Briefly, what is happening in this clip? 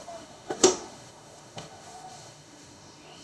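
A few knocks and clicks of angle grinder parts being handled during disassembly.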